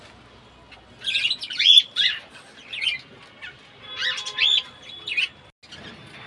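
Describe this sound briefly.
Flock of budgerigars, with cockatiels among them, chirping and chattering in short scattered bursts of high chirps.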